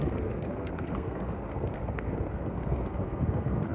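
Wind rumbling on the microphone over the rolling noise of a Ninebot self-balancing scooter's small tyres on rough, cracked asphalt, with occasional light ticks.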